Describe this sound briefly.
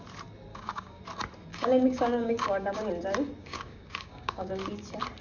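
A metal spoon clicking and scraping against a plastic bowl while breaking up milk-soaked chocolate cream biscuits: many short irregular clicks.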